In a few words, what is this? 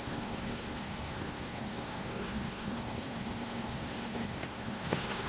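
cricket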